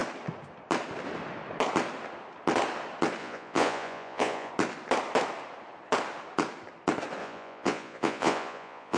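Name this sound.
fireworks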